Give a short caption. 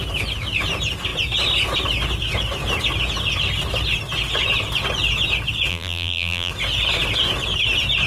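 A group of young chickens peeping continuously, many short high peeps overlapping, as they feed on black soldier fly maggots.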